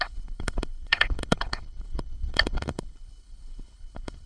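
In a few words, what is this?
touchscreen tapping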